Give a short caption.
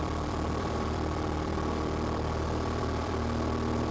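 A light single-engine propeller plane's piston engine running steadily at high power through the takeoff run and climb-out, heard from inside the cockpit.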